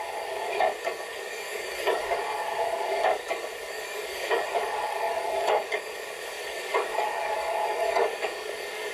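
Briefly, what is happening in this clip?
Sound module of a KISS large-scale model of the Harz narrow-gauge Br 99.23 2-10-2 tank locomotive, playing recorded steam-locomotive sounds through its small loudspeaker, with no bass.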